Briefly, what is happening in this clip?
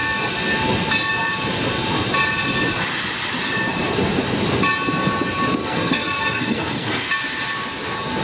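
Cab sound of a Mikado (2-8-2) steam locomotive rolling slowly.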